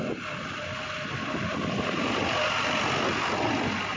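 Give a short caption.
JCB 3DX backhoe loader's diesel engine running with a steady low hum as the machine drives along.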